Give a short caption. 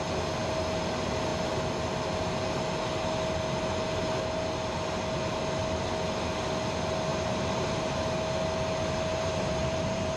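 Aero L-29 Delfín jet trainer in flight, heard from inside its cockpit: the steady noise of its single turbojet and the rushing air, with a constant whine.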